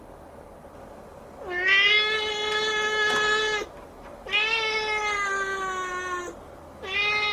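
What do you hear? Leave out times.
Siamese kitten meowing.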